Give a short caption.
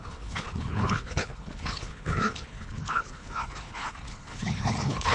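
A pack of dogs moving and scuffling together: rustling, scuffing steps and panting.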